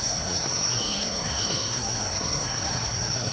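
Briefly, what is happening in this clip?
Dusk chorus of crickets and other insects: a steady high-pitched trill, with shorter chirps repeating irregularly over it, and a low background rumble.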